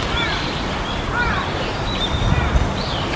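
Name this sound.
pestle and jar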